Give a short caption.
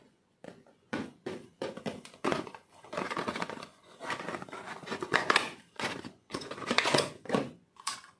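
Cardboard packaging being handled: small product boxes scraped and slid against each other and against the carton, with rustling, crinkling and light knocks coming in irregular bursts.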